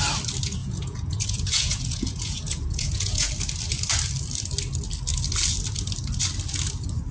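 Foil booster-pack wrapper crinkling and being torn open, with sharp crackles about one and a half, four and five and a half seconds in, over a steady low hum.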